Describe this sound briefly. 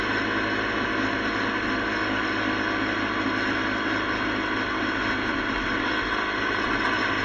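Motorcycle engine running at steady highway cruising speed, with wind and road noise, recorded on the bike itself.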